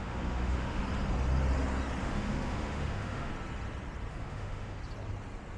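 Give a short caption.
Street traffic.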